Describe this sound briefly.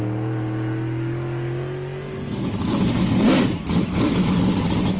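Dirt-track modified race car engine running hard on track.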